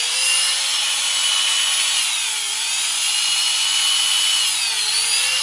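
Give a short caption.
A 100 V Japanese-market angle grinder running free with no load, its motor whine high and steady.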